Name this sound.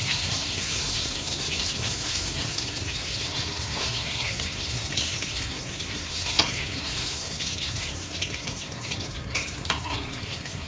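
frying oil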